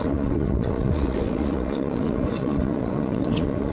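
Steady low rumble of a car running, heard inside its cabin, with a few faint clicks of chewing and handling food.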